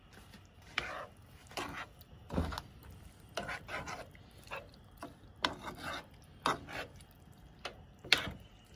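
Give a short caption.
Kitchen utensil stirring and scraping in a pan of coconut-milk vegetable stew: irregular scrapes and clicks, with a few louder knocks against the pan.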